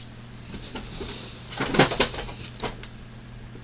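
A cat knocking a boxed Funko Pop vinyl figure off a shelf: a short clatter of knocks about two seconds in, followed by a few lighter knocks.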